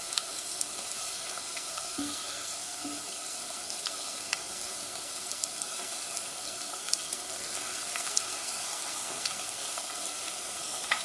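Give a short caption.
Battered boiled-egg pieces deep-frying in hot oil: a steady sizzle with frequent sharp crackles.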